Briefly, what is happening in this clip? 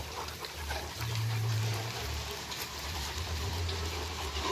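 Rottweilers panting and moving about on wet concrete, with scattered clicks and scuffs of claws and paws, over a low background hum.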